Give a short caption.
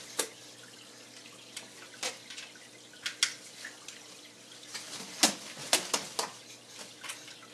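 Blue-and-gold macaw bathing in an aquarium's open top, beating its wet wings: irregular splashes and drips of water. A faint steady hum runs underneath.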